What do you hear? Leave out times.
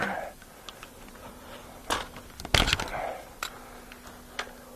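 Gloved hands handling plastic maple sap tubing and black mainline pipe: scattered clicks and knocks with glove and clothing rustle.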